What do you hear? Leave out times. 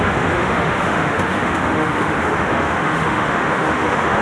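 Steady outdoor background noise, an even hiss.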